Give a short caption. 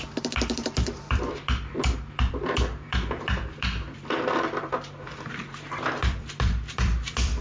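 A birch spoon blank being worked by hand with a large flat-bladed knife over a wooden stump. There are two long runs of rapid clicking scrapes.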